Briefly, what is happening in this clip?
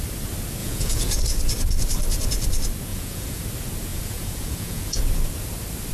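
Toothbrush scrubbing an iPad mini logic board with alcohol.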